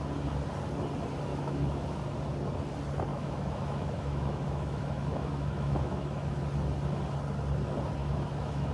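Motorboat engine running steadily underway, a constant low drone, with wind rushing over the microphone.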